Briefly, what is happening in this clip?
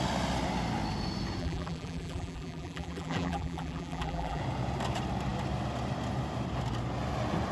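JCB wheel loader's diesel engine running under working load, its level swelling and easing several times.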